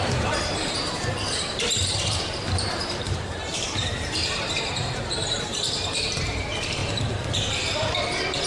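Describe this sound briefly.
A basketball being dribbled on a hardwood court in a large, echoing arena, with a few sharp knocks.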